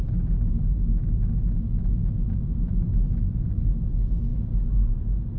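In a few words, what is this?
car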